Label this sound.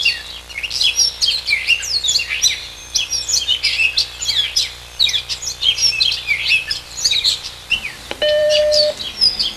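birds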